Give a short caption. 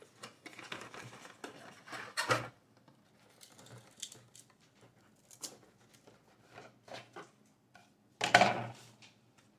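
Cardboard packaging being handled and pulled open: rustling and scraping of box flaps and a cardboard insert in irregular bursts, with softer clicks and taps between.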